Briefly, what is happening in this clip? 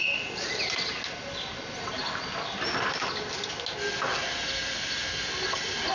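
Garden ambience: small birds chirping on and off, faint voices now and then, and scattered sharp clicks.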